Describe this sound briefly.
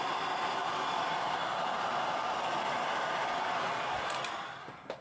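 Electric hair dryer blowing steadily.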